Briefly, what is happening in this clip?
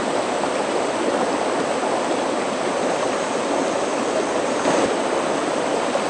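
Shallow rocky stream flowing steadily over stones, a continuous babbling rush of water.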